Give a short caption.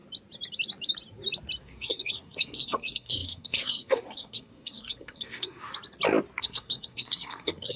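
Chicks peeping continuously in rapid, high-pitched notes.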